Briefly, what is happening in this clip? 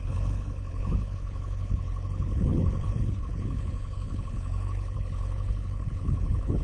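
Diesel engines of a JCB 3DX backhoe loader and a tractor running steadily while the backhoe loads a trolley.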